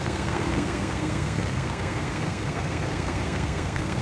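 A large coach's diesel engine idling close by in stopped traffic: a steady low rumble with a constant hiss over it.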